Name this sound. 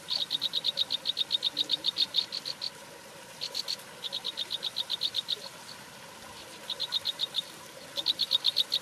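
animal call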